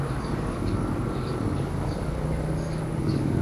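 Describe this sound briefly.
Outdoor background sound: a steady low rumble with many short, high bird chirps scattered through it.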